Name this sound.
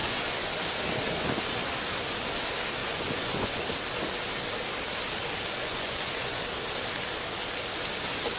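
frying meat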